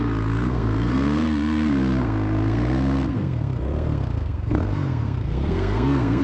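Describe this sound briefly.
Dirt bike engine revving up and down in repeated bursts under load, over a rough rutted section, with some clatter and scraping.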